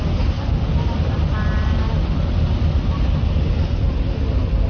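Wind buffeting the microphone on a ferry at sea, a loud steady low rumble over the even noise of the ship and the water. A brief, faint pitched sound comes about one and a half seconds in.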